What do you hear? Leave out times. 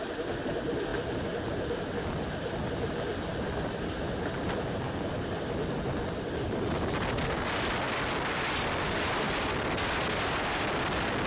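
Rhaetian Railway train running on the Bernina line, heard from an open carriage window: a steady rumble of the running train mixed with rushing air.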